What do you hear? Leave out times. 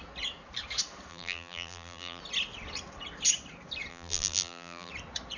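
A flock of budgerigars chirping and chattering without a break, many short calls overlapping one another.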